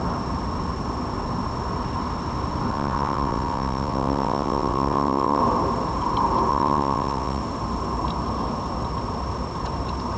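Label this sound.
fox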